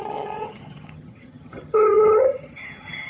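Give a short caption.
A baby and a German Shepherd vocalizing in turn. First a long wavering moan-like call.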